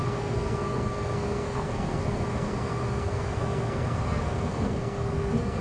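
Running sound of a Meitetsu 6000 series resistance-control electric train heard inside the passenger car: a steady low rolling rumble with a steady motor-and-gear whine that holds one pitch.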